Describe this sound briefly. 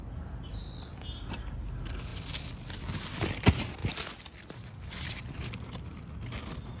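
Rustling and handling noise as a handheld phone moves in among garden plants, leaves brushing near the microphone.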